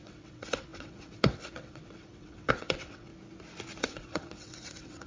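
Fingers peeling a foil seal sticker off a cardboard trading-card box: a few scattered soft clicks and ticks, with a faint steady hum underneath.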